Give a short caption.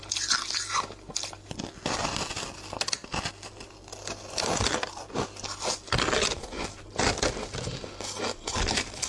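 A frosty ice block coated in matcha powder, bitten and chewed close to the microphone: a dense run of crisp crunches in quick succession.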